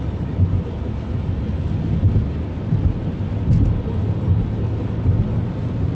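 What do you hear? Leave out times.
Road noise inside a moving car's cabin on a wet highway: a steady low rumble of tyres and engine with small uneven swells.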